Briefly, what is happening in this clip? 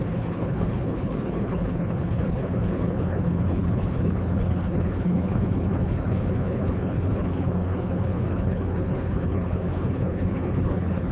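Steady running noise of a car driving along a road, heard from inside the cabin.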